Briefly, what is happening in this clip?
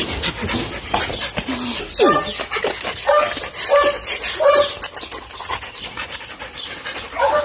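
Dogs whining and panting.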